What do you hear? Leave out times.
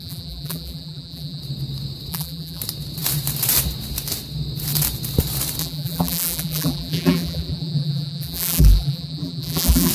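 A Russian Blue kitten scuffling as it pounces on a feather wand toy: feathers rustling and claws scratching on a bobbled chenille mat in short irregular scrapes.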